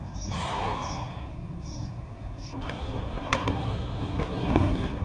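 Handling noise from a DSLR camera on a tripod: a sharp click just after the start, rustling, then a few more sharp clicks, the loudest about three seconds in.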